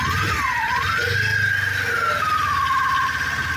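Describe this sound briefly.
Motorcycle running as it rides along, a steady low rumble, with a wavering higher tone rising and falling at a few points.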